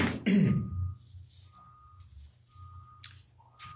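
A person clearing their throat in two short bursts. After that there is quiet room tone with a faint click about three seconds in.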